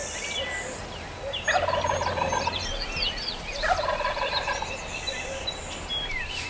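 Wild turkey gobbling twice, about two seconds apart, over songbirds chirping throughout.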